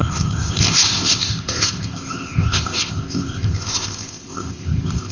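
Newborn kittens suckling at their mother cat: faint wet smacking and clicking noises, with sharper clicks about a second and two and a half seconds in, and a quicker run of soft ticks near the end.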